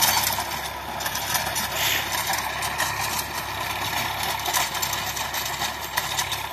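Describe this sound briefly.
A Massey Ferguson 7250 tractor's diesel engine runs steadily under load, driving a rotavator through the soil in third gear at about 1500–1600 rpm. It grows slowly fainter as the tractor moves away.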